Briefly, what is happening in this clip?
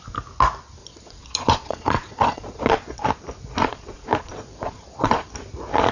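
Close-miked crunching and chewing of crisp baked meringue.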